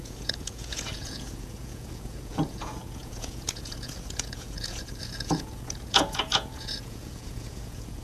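Scattered light metallic clicks and clinks as an Atlas lathe's change gears are handled and meshed on the banjo and a wrench is set on a nut, with a quick cluster of clicks about six seconds in. A faint steady low hum runs underneath.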